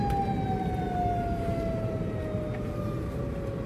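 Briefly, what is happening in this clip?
Fire truck siren sounding one long tone that slowly falls in pitch as it winds down, over a low engine and traffic rumble.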